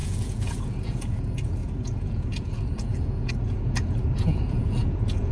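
Steady low rumble of a vehicle heard from inside the cabin, with scattered small clicks and crunches of someone eating fried chicken wings.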